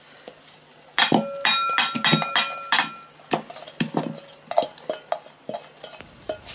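A stainless steel bowl and a glass mixing bowl clinking together as steamed taro slices are tipped and scraped from one into the other: a quick run of clinks about half a second in with a brief ringing tone, then lighter knocks and clicks.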